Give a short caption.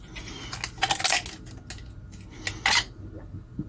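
Plastic-sheathed Mora Basic 511 knives clacking against one another and rustling among foam packing peanuts as they are handled in a cardboard box: irregular sharp clicks and knocks with brief rustles in between.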